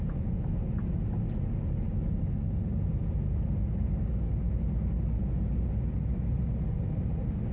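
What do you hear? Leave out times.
Steady drone of a Scania R440 truck's diesel engine with road noise, heard from inside the cab while cruising on the highway.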